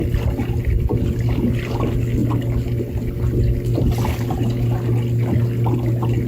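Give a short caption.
Water lapping and trickling against a small fishing boat's hull in many small irregular splashes, over a steady low hum from the boat's motor.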